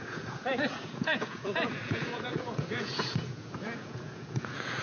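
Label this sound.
football kicks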